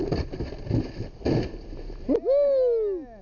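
Rough scraping and rustling with a few harder knocks as a whitewater kayak seal-launches, sliding down the snowy bank into the river. The noise stops abruptly about two-thirds of the way through, followed by one long whooping cheer that rises and falls.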